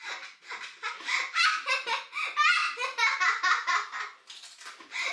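A girl laughing in a long, high-pitched fit of giggles, several quick laughs a second with short catches of breath between.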